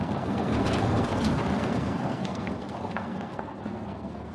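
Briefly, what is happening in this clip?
Tyres of an electric SUV, the Skoda Enyaq RS iV, rolling slowly over cobbles and loose stone with a rough crunching hiss and no engine note.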